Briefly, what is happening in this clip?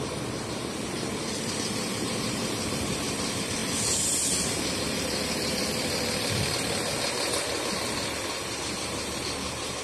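City street ambience: steady traffic noise.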